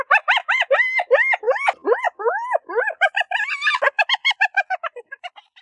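Spotted hyena giggling: a rapid run of short high-pitched whoops, each rising and falling in pitch, several a second, trailing off into fainter, quicker notes near the end.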